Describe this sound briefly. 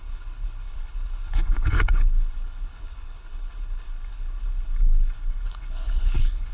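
Low steady rumble of wind and handling noise on a GoPro's microphone on a selfie pole.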